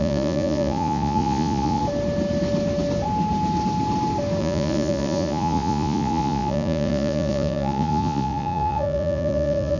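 Railway level-crossing warning alarm sounding a two-tone signal, alternating high and low, each tone held about a second, over the rumble of a passing KRL electric commuter train.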